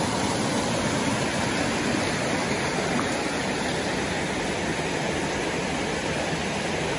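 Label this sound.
rushing noise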